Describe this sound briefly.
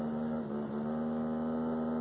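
Polaris RZR side-by-side's engine running under throttle on sand, revs rising and falling again and again.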